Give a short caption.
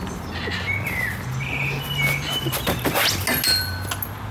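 Garden birds chirping a few times over a low steady background hum.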